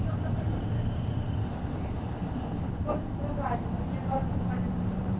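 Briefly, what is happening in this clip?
The inside of a Mercedes-Benz Citaro K city bus on the move. Its OM936 diesel engine drones steadily.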